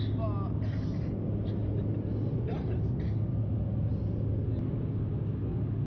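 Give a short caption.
Loud, steady drone of a jet airliner cabin in flight: a deep engine hum under a constant rush of air noise.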